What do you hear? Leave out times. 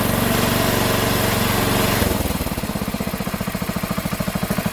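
1969 Sears Suburban Hydro-Trac garden tractor's small air-cooled engine running on its first cold start of the season.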